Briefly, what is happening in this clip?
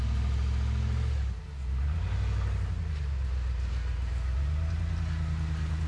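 Off-road vehicle's engine working on a rough trail, the revs rising and easing repeatedly.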